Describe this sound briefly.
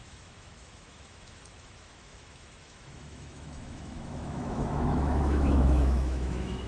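Rain and road-traffic ambience: a steady hiss of rain on a road with vehicles passing.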